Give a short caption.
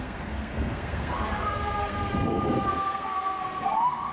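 Emergency vehicle siren sounding over the low rumble of idling diesel fire apparatus.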